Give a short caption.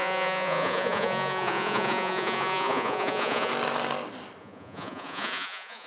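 Mud truck engine running loud as the pickup drives through the mud pit.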